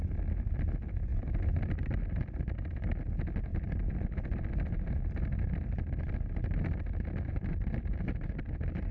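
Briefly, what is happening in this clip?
Power Wheels ride-on toy car driving over concrete and cracked pavement: a loud, steady drone from its drive, with the hard wheels rumbling on the rough surface.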